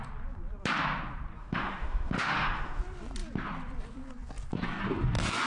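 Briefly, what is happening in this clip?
A series of gunshots.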